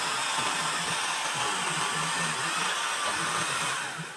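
Handheld power tool running steadily with a loud hissing whir, tailing off near the end.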